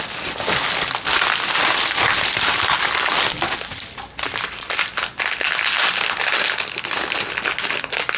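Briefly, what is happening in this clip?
Plastic packaging crinkling and rustling as a yellow bubble mailer is handled and opened and small clear plastic bags are taken out, with many irregular crackles.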